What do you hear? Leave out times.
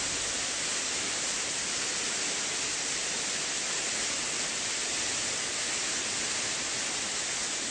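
Artificial waterfall pouring into its pool at close range: loud, steady rushing and splashing of falling water.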